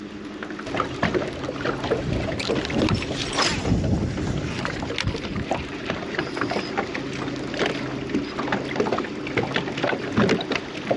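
Steady low hum of a bass boat's electric trolling motor, with irregular clicks and knocks from the reel and boat as a spinnerbait is retrieved and a bass is fought to the boat. One sharp click stands out about four and a half seconds in.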